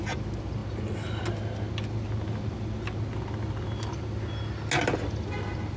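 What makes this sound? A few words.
spanner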